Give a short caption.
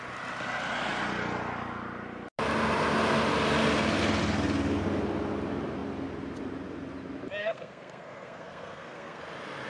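Motor vehicles running and passing on a road, their engine noise swelling and fading several times, with voices in the mix.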